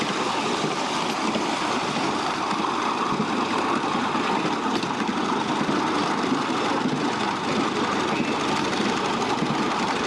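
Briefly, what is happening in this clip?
Miniature railway train running steadily along its track, the locomotive's engine noise mixed with the rumble of small wheels on the rails, heard from the passenger seats.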